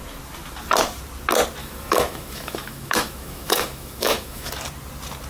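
Fluffy shaving-foam slime pressed and folded by fingers on a tabletop, popping as trapped air bursts: six sharp pops, in two groups of three about half a second apart.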